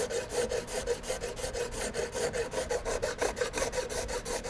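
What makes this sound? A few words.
rasp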